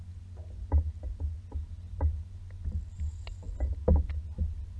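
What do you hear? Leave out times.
Muffled low rumble with frequent irregular knocks and taps: water lapping and movement on a paddleboard while an angler fights a fish on rod and reel.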